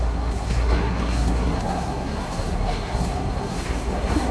Gyumri, Arménie - Gyumri bells
During the beginning of the Liturgy of Preparation, bells are ringing. The Deacon rings it by chiming, using ropes. Here in Gyumri, it's an extremely bad chiming. We can understand it by the fact the beautiful old bells were destroyed during the 1988 earthquake.